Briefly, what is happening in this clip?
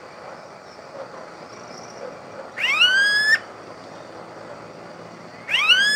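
Smooth-billed ani calling.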